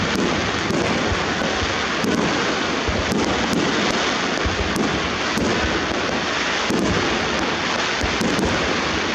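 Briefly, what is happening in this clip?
Aerial fireworks shells launching and bursting in a dense, continuous barrage of booms and crackle.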